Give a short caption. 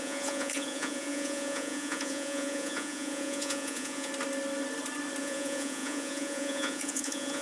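A steady mechanical hum with a regularly pulsing tone, over which a few sharp clicks and taps sound as PVC pipe rollers on wire axles are handled over a plastic bucket.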